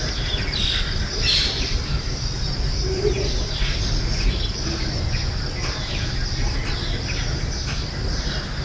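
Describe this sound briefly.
Steady high-pitched insect chirring with many short bird chirps and calls scattered through it, over a low steady rumble.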